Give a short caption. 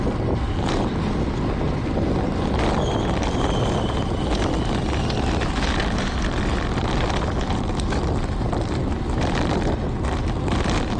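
Wind buffeting the microphone of a camera on a racing bicycle moving at speed, a steady loud rush with tyre and road noise, and a scattering of short clicks and knocks.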